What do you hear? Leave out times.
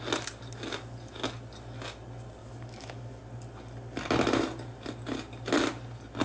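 Fingers squeezing and crushing cornstarch chunks in loose powder.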